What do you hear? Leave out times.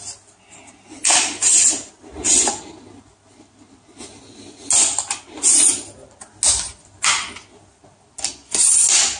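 Manfrotto Compact Light aluminium tripod being handled.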